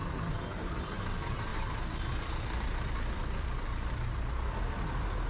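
Busy city-street traffic: a steady wash of passing vehicles with the low rumble of heavy engines, which grows stronger near the end.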